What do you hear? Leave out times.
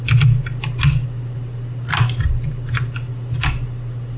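Computer keyboard keys pressed one at a time: about a dozen separate, irregularly spaced keystrokes, each one a short click, over a steady low hum.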